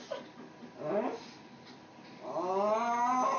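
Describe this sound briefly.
West Highland white terrier whining in a string of short pitched cries.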